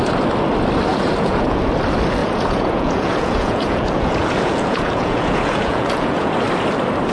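Steady wash of ocean surf with light wind on the microphone, and a few faint clicks.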